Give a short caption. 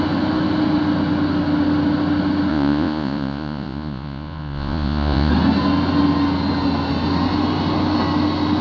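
Electric motors and gears of a Huina radio-controlled toy wheel loader whining steadily as it drives and works the bucket.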